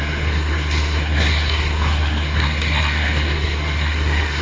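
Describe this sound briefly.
Volleyball being struck during a rally in a large echoing hall.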